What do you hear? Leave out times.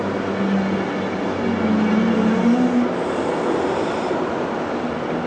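Class 390 Pendolino electric multiple unit moving slowly along the platform. Its electric traction drive gives a whine of several steady tones that shift in pitch, over wheel-on-rail noise with a few knocks.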